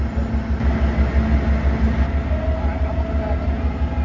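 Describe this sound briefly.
Flatbed tow truck's diesel engine running steadily, with an even low pulsing, as its winch pulls a car up the tilted bed.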